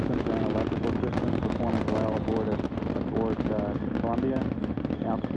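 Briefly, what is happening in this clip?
Space Shuttle launch heard from the ground: a deep, continuous rumble from the solid rocket boosters and main engines, with a dense sharp crackling.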